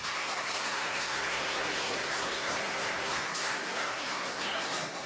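Audience applauding: many hands clapping steadily together, easing off slightly near the end.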